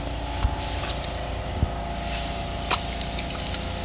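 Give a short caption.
Aerosol can of Dupli-Color vinyl and fabric spray paint being handled.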